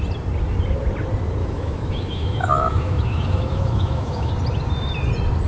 The Purbeck peninsula in Dorset has a lot of Military firing ranges and army practice areas. I visit regularly and always find it disturbing and very incongruous when the roads are closed and live round firing is juxtaposed with the beauty and peace of one of the most beautiful parts of England.
Mix Pre 6 Mk11, Sennheiser 416 and homemade cardioid pair.
South West England, England, United Kingdom, 15 March 2022, 15:22